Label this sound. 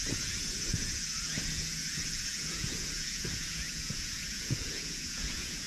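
cicada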